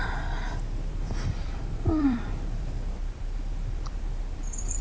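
A woman's breathy sighs and a short falling groan of nausea: she feels she has to vomit but can't. A brief high chirp sounds near the end.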